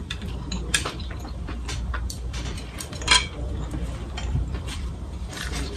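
Chopsticks clicking and tapping against a plate of food with scattered small clicks, and one louder clack just before three and a half seconds in.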